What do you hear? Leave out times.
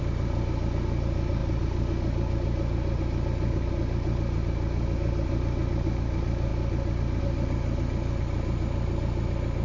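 Car engine idling steadily, heard close at the exhaust tailpipe.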